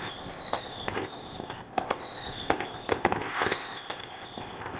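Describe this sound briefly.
Many fireworks going off at once: a dense run of bangs and crackling.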